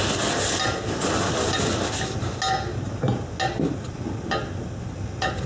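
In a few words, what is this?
handling noise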